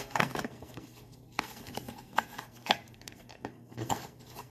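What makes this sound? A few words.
blister pack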